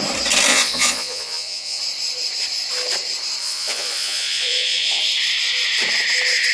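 Crickets chirping steadily, with a few sharp knocks and a short clatter about half a second in. A hiss swells in from about halfway.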